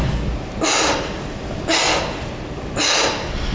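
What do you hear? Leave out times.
A woman's forceful breaths while exercising.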